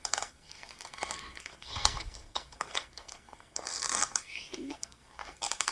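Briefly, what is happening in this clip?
Thin clear plastic blister tray crinkling and clicking as it is handled and pried apart: a run of irregular crackles and light taps.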